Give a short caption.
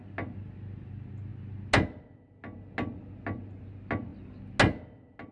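Steel hammer striking the tie rod end at the steering knuckle of a Workhorse W24 motorhome chassis.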